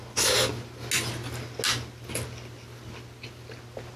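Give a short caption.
Pancit canton instant noodles slurped into the mouth.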